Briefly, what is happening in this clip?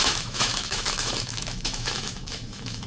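Foil wrappers of hockey card packs crinkling and tearing in three loud bursts, with light clicks of cards being flicked and sorted in between.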